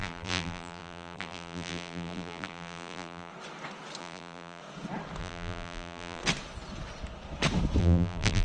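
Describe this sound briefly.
Dense vines and brush being pushed through and cut: rustling and snapping foliage with sharp cracks, several in quick clusters, over a low rumble that swells and fades.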